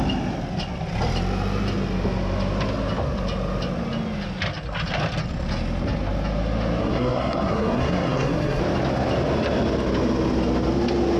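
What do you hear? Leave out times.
JCB 3DX backhoe loader's diesel engine running loud and steady, its revs rising and falling several times as the hydraulic buckets are worked. A few sharp knocks of earth and stones break in.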